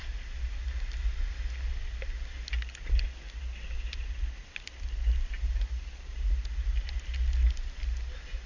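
Skis running through deep powder snow with a faint hiss, under a low, uneven wind rumble on the microphone, with a few light clicks.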